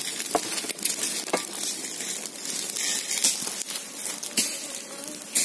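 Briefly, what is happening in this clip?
Dry grass and leaves burning, crackling irregularly over a steady hiss.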